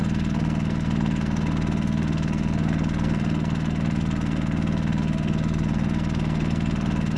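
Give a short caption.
Firman WH3200IE inverter generator engine running hard under a load of about 1,450 W from a battery charger and water heater.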